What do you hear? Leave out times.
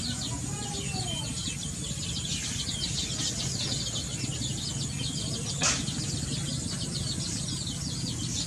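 Outdoor background.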